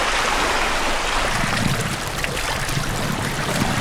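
Small waves lapping and washing over stones at a rocky shoreline, a steady wash of water that rises and falls slightly.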